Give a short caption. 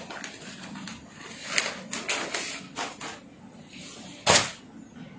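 Rustling and handling of clothing fabric: a string of short, irregular rustles.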